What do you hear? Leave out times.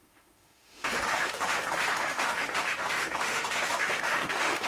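Audience applause.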